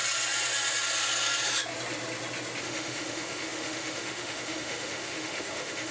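Bandsaw blade cutting through a small log, a loud steady hiss that ends abruptly about one and a half seconds in as the cut breaks through; the saw then runs on freely with a steady motor hum.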